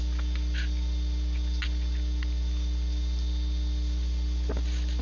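Steady electrical mains hum on the recording, with a few faint light taps and rustles of a vellum sheet being laid and pressed down onto cardstock.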